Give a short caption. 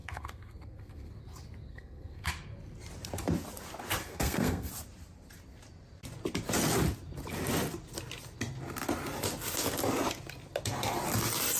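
Cardboard shipping box being opened and unpacked: packing tape tearing and cardboard flaps and foam packing rustling and scraping, with irregular knocks.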